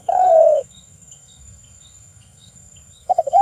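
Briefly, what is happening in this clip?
Spotted dove cooing.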